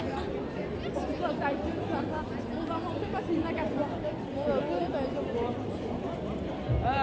Namur, Belgique - Crowded bars
On the Vegetable-Market Square and gradually walking on the Chanoine-Descamps square. The bars are crowded. They welcome a student population who is already drunk. Many tables are overloaded with the meter, a term we use to describe a meter of beer glasses in a rack. Many students practice the "affond", it's a student tradition which consists of drinking a complete beer as quickly as possible. Then, the glass bottle is shattered on the ground or the plastic crushed with the foot. The atmosphere is crazy and festive, it screams everywhere.